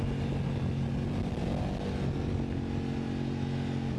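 KTM 1290 Super Duke R's V-twin, fitted with a full titanium Akrapovič exhaust, heard from on board while riding, running at a fairly steady engine speed with only small changes.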